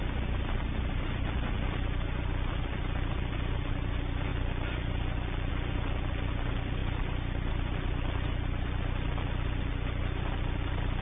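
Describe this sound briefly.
Light aircraft piston engine and propeller running steadily at taxi idle on a Van's RV-14, with a few short clicks scattered through.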